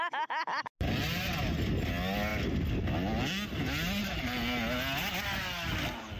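Dirt bike engine revving up and down, its pitch rising and falling repeatedly. It starts abruptly about half a second in and fades near the end as the bike goes down in a crash.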